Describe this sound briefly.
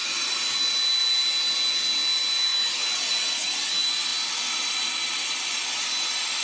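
Hand-held soldering torch with a small tip burning with a steady hiss and a thin high whistle, its flame on a copper pipe and brass lead-free ball valve joint, heating it to melt solder.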